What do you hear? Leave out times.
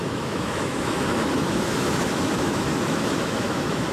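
Ocean surf washing over and breaking against coastal rocks.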